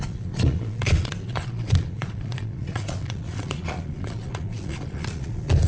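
Stack of trading cards being flipped through and slid across one another in the hands, giving scattered soft flicks and clicks, the sharpest near the end, over a steady low hum.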